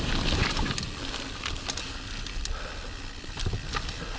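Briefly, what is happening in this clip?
Mountain bike riding fast down a dry gravel singletrack, heard from a handlebar-mounted action camera: wind buffeting the microphone and tyres rolling over gravel, with frequent sharp rattling clicks from the bike over the bumps.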